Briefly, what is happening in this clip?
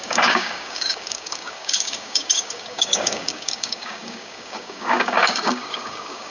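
Chain and metal yoke fittings on a bullock yoke clinking and rattling lightly as the yoke is handled, in scattered small clicks.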